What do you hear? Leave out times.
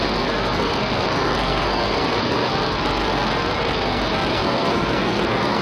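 Flour-mill machinery running around a powder bagging machine: a loud, steady, even machine noise with no rhythm and no change.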